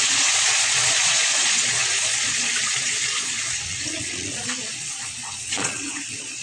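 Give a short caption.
Raw beef tripe sizzling as it is dropped into hot oil in a metal karai.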